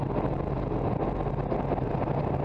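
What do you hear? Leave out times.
Steady road noise and low drivetrain drone of a Hino Profia heavy truck on the move, picked up beneath the chassis beside the rear axle and its air springs.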